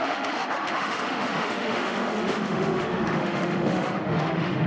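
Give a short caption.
Military jet fighter's engine noise during an airshow display.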